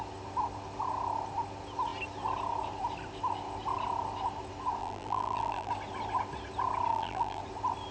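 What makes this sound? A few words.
animal call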